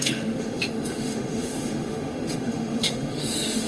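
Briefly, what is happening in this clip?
Food being handled with bare fingers: tofu and fried egg squished and pulled through sambal in a stone mortar, giving soft squelches, brief crackles and scattered small clicks.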